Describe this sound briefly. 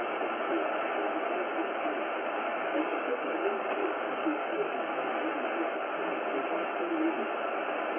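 Icom IC-R71E communications receiver tuned to 4885 kHz shortwave, playing a weak broadcast signal from Rádio Clube do Pará: a voice faintly heard through steady hiss and static, with everything above about 4 kHz cut off.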